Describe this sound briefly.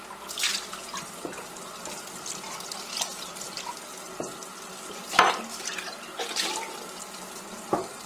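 Kitchen tap running into the sink, with glass jars and metal lids clinking and knocking sharply as they are washed and set down.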